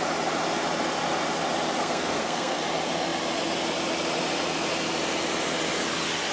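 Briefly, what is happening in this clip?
Loud, steady drone of a 1960s four-seat light airplane's piston engine and propeller in cruise, with rushing air noise, heard from inside the cabin.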